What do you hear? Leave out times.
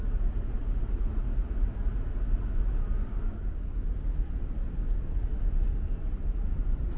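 Steady low rumble of a car ferry's engines and machinery, heard on board the ship.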